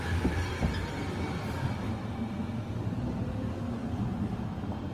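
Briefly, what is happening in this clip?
A Sapporo City Tram 8510-series car with a Mitsubishi IGBT VVVF inverter pulling away.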